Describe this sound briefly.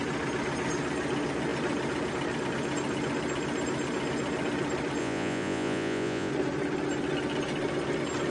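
Four-line 1/6-fold napkin tissue machine running: a steady, dense mechanical clatter with a steady hum under it.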